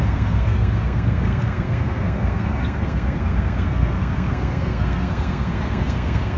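Steady road traffic noise: an even low rumble with no single passing vehicle standing out.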